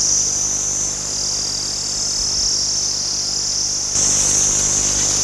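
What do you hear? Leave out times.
Steady, high-pitched chorus of insects chirring, the ambient sound of the landscape footage.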